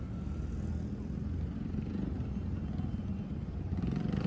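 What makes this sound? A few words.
motorcycle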